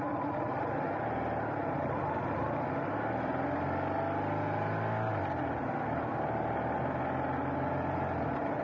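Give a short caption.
BMW motorcycle engine running under way, its pitch rising and falling with the throttle, over a steady rush of wind and road noise.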